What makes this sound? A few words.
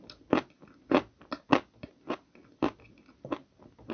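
clay chewing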